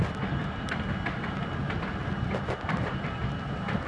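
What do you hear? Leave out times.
R32 subway train running at speed on elevated track, heard from inside the front car. A steady rumble of wheels on rail is broken by irregular clicks and knocks over rail joints, with a thin steady whine above it.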